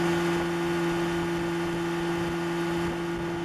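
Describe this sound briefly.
1957 Johnson 18 hp Sea-Horse two-stroke twin outboard motor running under way.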